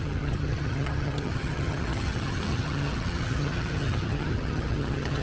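City street ambience: a steady low rumble of road traffic, with no distinct events.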